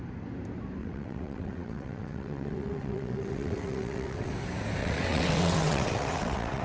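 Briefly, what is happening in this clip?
A vehicle's engine rumble building steadily as it draws nearer.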